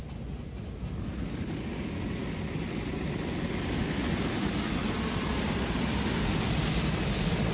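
Automatic car wash running over the car, heard from inside the cabin: a steady rumbling rush of water spray and washing machinery that grows louder and hissier over several seconds.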